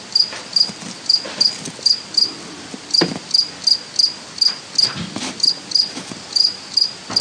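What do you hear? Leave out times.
A male field cricket chirping by rubbing its raised wings together.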